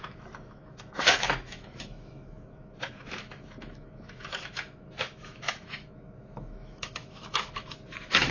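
Scattered plastic clicks and knocks of hands working at the underside of a Lenovo G780 laptop, with two louder knocks, one about a second in and one near the end.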